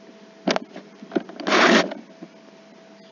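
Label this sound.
clicks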